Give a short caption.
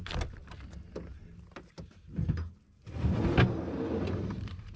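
Camping gear being handled and set down: a string of knocks, thuds and clatter as panels, bottles and stove parts are moved around.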